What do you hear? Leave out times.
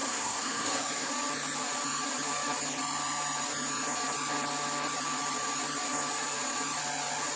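Vacuum pump running steadily with a constant hum and a fixed high whine. It is holding vacuum on a bagged carbon fiber and fiberglass layup while the epoxy resin infuses.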